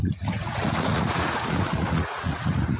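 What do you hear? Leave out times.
Wind buffeting the microphone in irregular low gusts over a steady rush of moving water.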